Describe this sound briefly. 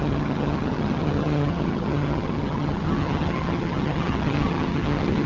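Surf washing onto a sandy beach: a steady rush of breaking waves, with faint scattered voices.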